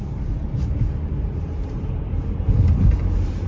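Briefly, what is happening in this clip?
Car driving, heard from inside the cabin.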